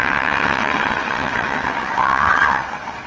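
Doorbell camera recording played back with its gain turned up: a loud, steady hiss of background noise, with a faint scream, taken for a woman screaming the name Bella, rising out of it for under a second about two seconds in.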